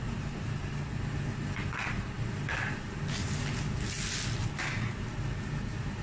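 A few short, light clicks and scrapes as a plastic container and a spoon are handled and set down on a stainless steel counter, over a steady low hum.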